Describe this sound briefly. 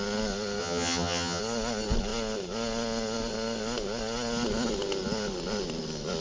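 Motocross bike engine running hard and revving up and down as the throttle is worked along a dirt track.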